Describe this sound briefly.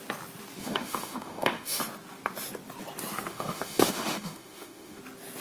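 French bulldog puppy snuffling and chewing at a toy up close.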